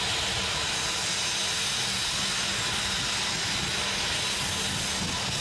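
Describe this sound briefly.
Jet engines of an Airbus A320-family airliner, CFM56s, running loud and steady at close range as the aircraft moves past, with a steady whine over the rush.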